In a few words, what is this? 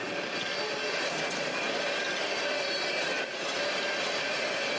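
freight train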